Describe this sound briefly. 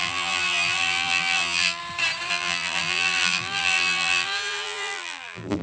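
Bench grinder's wire wheel running and scrubbing rust off a rusty brake caliper mounting bracket pressed against it: a steady motor hum under loud rough brushing.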